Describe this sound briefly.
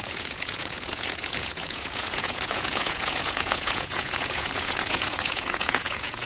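Rain falling on rocks and dry scrub.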